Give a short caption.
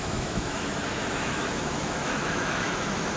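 Wind buffeting the microphone, an uneven low rumble over a steady wash of distant outdoor noise, with a thin high whine held throughout.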